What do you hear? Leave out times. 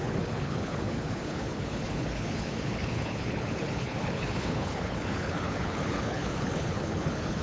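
City traffic ambience: a steady low rumble of road traffic.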